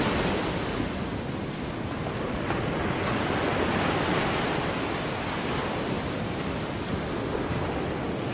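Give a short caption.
Ocean surf.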